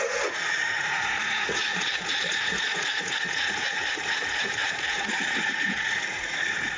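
Electric countertop blender running steadily, grinding whole tomatoes into a paste; it cuts off near the end.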